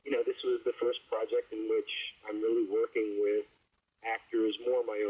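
A person speaking: continuous interview talk, with a brief pause a little before the middle.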